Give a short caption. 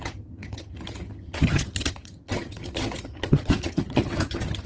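Plastic and card packaging of a stationery kit crinkling and rustling as the items are packed back in, with a few dull knocks now and then.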